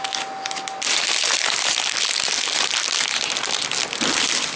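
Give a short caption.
Clear cellophane wrapping crinkling as hands handle a bagged iced cookie.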